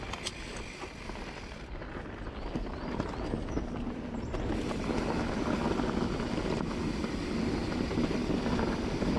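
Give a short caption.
Mountain bike riding a dirt trail: a steady rush of wind and tyre rumble on the rider's action-camera microphone, with small clicks and knocks from the bike.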